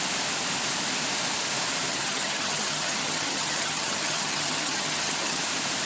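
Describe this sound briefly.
Steady rush of a forest brook running over stones, with a waterfall ahead.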